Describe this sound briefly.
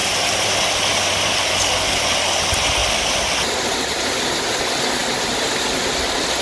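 Shallow river running over stones, a steady rushing hiss.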